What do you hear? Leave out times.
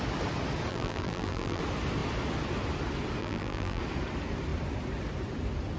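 Ocean surf washing in over shoreline rocks.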